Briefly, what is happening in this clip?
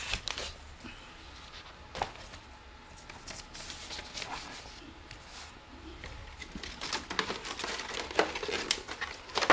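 Handling noise from a plastic headset and its cable being moved over a sheet of paper.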